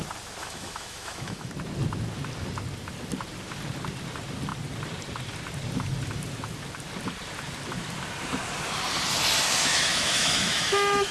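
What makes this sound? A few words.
wind and rain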